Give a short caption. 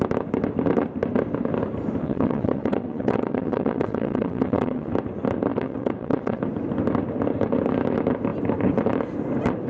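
Fireworks display: a continuous run of crackling and popping from fountains and aerial shells.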